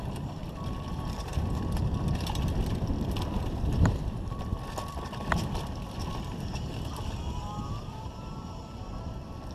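Mountain bike riding over a dirt singletrack: tyres rumbling on dirt and wind on the microphone, with the bike rattling and knocking over bumps, the sharpest knocks about four and five and a half seconds in.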